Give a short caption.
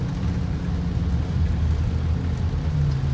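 Low, steady rumble and hum of a car heard from inside the cabin in slow freeway traffic.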